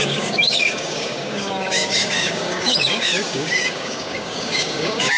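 Caged parrots and parakeets calling: a busy mix of short squawks and chirps, with one loud, harsh squawk about five seconds in.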